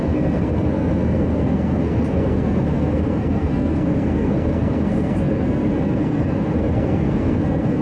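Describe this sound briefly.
Steady cabin noise of a jet airliner on final approach, heard from inside the passenger cabin: engines and rushing air, an even low roar that holds level throughout.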